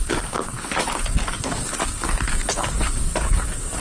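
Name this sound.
footsteps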